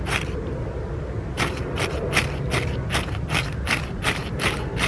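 Ferrocerium fire steel scraped hard with a striker over fatwood-dust tinder, throwing sparks: one stroke, a short pause, then a fast run of strokes at about four a second.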